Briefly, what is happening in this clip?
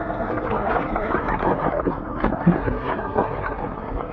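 Water lapping and sloshing close to the microphone at the water's surface, with small splashes.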